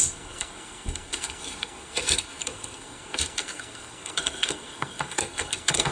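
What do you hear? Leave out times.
Scattered clicks, taps and light scrapes of a small screwdriver and fingers working on a netbook's motherboard screws and plastic case, with a few sharper knocks.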